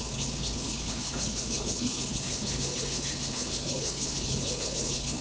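Steady high-pitched hiss with a fine, even flutter, over a constant low hum.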